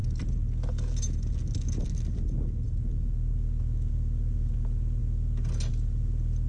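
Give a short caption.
Jeep Wrangler TJ's 4.0 L inline-six idling steadily, with short metallic clinks and jingles of a tow chain being handled and hooked up several times.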